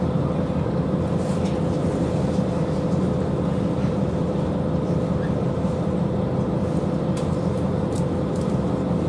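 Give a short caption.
KiHa 40 diesel railcar's engine idling steadily, heard from inside the cabin.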